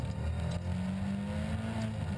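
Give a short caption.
Rally car engine heard from inside the cabin, driven hard on a wet track, its revs climbing and dropping again and again, over steady tyre and road noise.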